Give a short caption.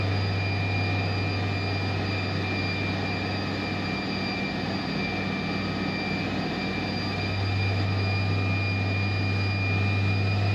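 Mercedes-AMG C43's tuned twin-turbo V6, with aftermarket downpipe and Supersprint exhaust, running on chassis dyno rollers.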